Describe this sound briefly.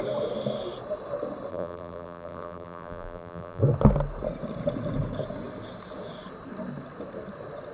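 Scuba diver breathing through a regulator, heard underwater.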